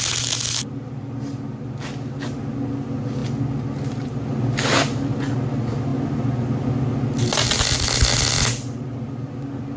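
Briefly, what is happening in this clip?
Wire-feed welder arc crackling and sizzling in a series of short welds.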